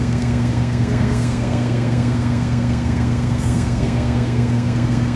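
Steady low hum at two fixed pitches, with no change in level, typical of a large hall's ventilation or electrical equipment.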